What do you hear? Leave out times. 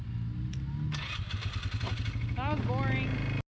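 Jeep Wrangler engine running, rising and falling in revs as it crawls up and out of a rutted washout, over faint voices.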